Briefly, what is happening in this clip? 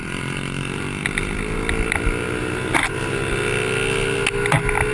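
Small Honda 50cc four-stroke minibike engine being ridden hard, its note climbing and dropping back again and again as the throttle and gears are worked. Frequent sharp knocks and wind buffeting from the rough trail ride.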